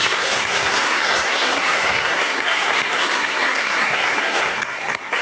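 Audience applauding steadily at the end of a piano performance, the clapping thinning to scattered individual claps near the end.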